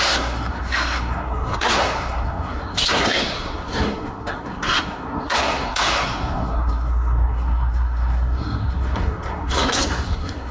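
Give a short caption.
Drywall taping knife scraping and wiping joint compound along a wall joint.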